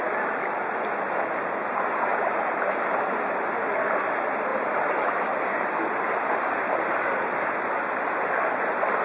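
Floodwater rushing and sloshing steadily around a bicycle riding through a flooded street.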